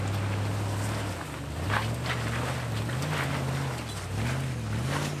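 Toyota LandCruiser 100 series V8 engine pulling the truck up a short, rutted dirt track. The revs hold steady at first, then rise and fall in several surges, with a few sharp knocks.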